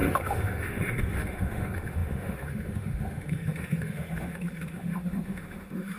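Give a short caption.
Muffled underwater sound of churned pool water around a submerged HUET training cage, heard through a submerged camera: a low rumble of moving water and bubbles with occasional faint knocks.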